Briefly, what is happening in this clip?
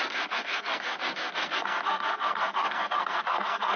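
Hand saw cutting into a wooden pole in quick, even back-and-forth strokes.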